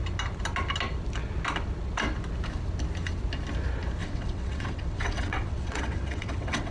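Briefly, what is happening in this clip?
Scattered small clicks and ticks of a screwdriver working the metal heat-sink screws on an X-ray collimator, coming at irregular intervals over a faint low hum.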